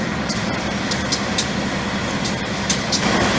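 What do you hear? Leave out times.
Union Pacific GE AC44CW diesel-electric locomotives running as they approach and pull alongside: a steady low engine rumble that grows louder, with many sharp clicks and clanks throughout.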